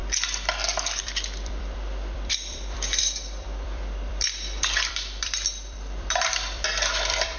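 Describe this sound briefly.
Clams being plated from the pan onto spaghetti: their shells and a serving utensil clink against the pan and the plate in scattered bursts of clicks. A steady low hum runs underneath.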